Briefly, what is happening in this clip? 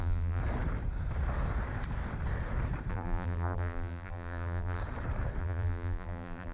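Mountain bike riding fast down a dirt singletrack: tyres rolling over dirt, with scattered knocks from the bike over bumps and wind rushing over the camera microphone.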